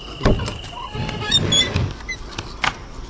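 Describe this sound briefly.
Night ambience.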